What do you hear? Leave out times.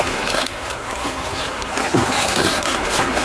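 Plastic bags crinkling and a cardboard parts box being handled, irregular rustling with a few sharper knocks.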